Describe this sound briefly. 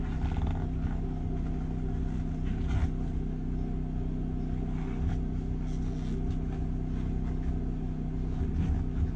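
A steady machine hum with a constant low drone. Faint scattered taps and rubbing from the inner tube being pushed into a knobby tire around a steel rim.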